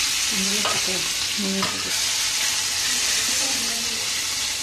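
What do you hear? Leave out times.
Fish steaks rubbed with turmeric and salt, shallow-frying in hot oil in a frying pan.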